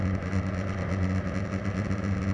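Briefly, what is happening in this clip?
Blade 350 QX3 quadcopter's four electric motors and propellers running steadily in flight, a loud, even buzzing hum, heard close up from the camera carried on the drone.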